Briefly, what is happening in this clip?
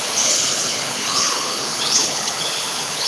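Birds chirping in the trees.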